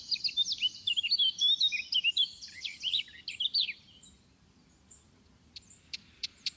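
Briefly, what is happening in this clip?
Small songbirds chirping and twittering in quick, overlapping high notes.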